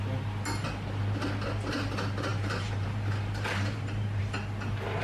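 Scattered light metallic clinks and taps of a wrench working on the front tie rods as they are tightened after the toe adjustment, over a steady low hum.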